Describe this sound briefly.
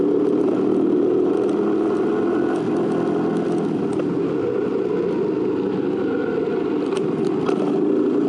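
Motorcycle engine running steadily while being ridden along a road.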